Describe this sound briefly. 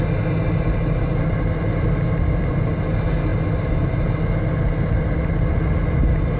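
Vehicle engine idling steadily, a low, even rumble.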